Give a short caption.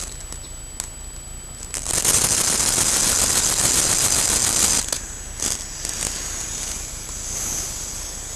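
Compressed-air-fed Daisy 760 Pumpmaster BB gun firing.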